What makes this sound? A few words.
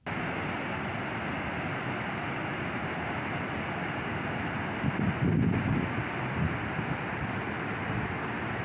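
rushing water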